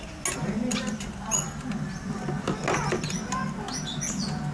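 Hand tools clicking and clinking against the rocker-arm valve adjusters of a Yamaha Xeon scooter engine while the valve clearance, found too tight, is being reset. There are a few sharp metal clicks, the loudest about two and a half seconds in, with birds chirping faintly in the background.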